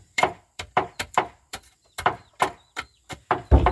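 Hammer blows on wooden boards, about three quick strikes a second, as nails are driven in during wall-building. Near the end comes a heavier, deeper thud.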